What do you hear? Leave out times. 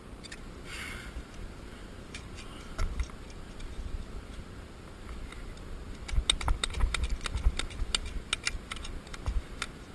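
Ice axes and climbing gear knocking against a frozen waterfall.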